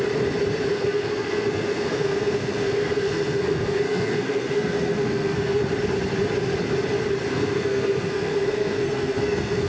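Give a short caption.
Long freight train running along the line, heard from beside the moving wagons: a steady, loud running noise of wheels on rails with a constant tone held through it.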